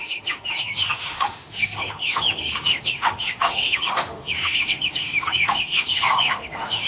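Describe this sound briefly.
A flock of chickens clucking and chirping together at feeding time, a steady busy chatter of short high calls.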